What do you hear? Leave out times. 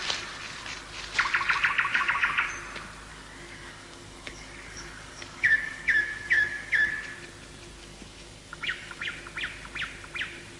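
Birds calling in jungle: repeated phrases of a few quick whistled notes that step down in pitch, alternating with fast buzzy trills.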